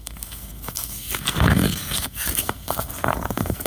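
Paper rustling from a booklet's pages being handled, with scattered crinkles and clicks and a short louder rustle about one and a half seconds in.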